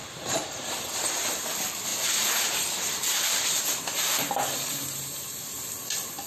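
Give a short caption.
Wooden spoon scraping thick béchamel out of a stainless-steel saucepan, with sharp knocks of the spoon against the metal pan, each ringing briefly.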